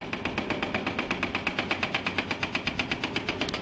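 Hydraulic rock breaker on an excavator hammering rapidly, about ten blows a second, over the low running of the machine. It starts suddenly just after the beginning.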